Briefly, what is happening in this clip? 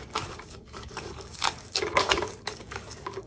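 Moist potting soil being packed by a gloved hand into a cut plastic water bottle: soft, irregular rustling of soil and crinkling of the thin plastic.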